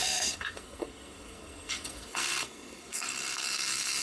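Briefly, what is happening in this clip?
AC TIG welding arc buzzing steadily as weld is laid on a cracked aluminium crankcase.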